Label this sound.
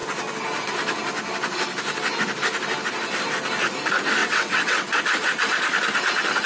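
pen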